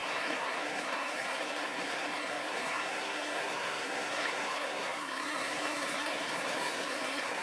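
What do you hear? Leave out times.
Single-cylinder 6.5 hp gasoline engine (168F-1) of a gas pressure washer running steadily just after starting.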